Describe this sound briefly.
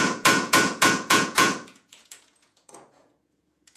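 Weihrauch HW94 blank pistol firing SK Schönebeck blank cartridges with its muzzle in the opening of a foil-wrapped box.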